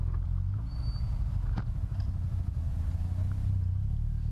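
Motorcycle engine idling steadily with a low rumble, with a single sharp click about two seconds in.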